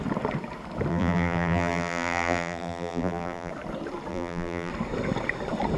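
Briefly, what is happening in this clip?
Underwater scuba breathing heard through a camera housing.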